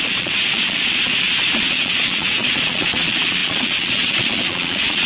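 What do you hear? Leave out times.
Hail falling steadily through bare branches: a dense, irregular patter of small impacts over a constant hiss.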